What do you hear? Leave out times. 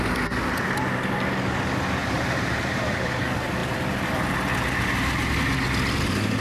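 Street traffic: vehicle engines running steadily.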